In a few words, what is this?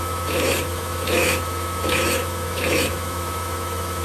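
file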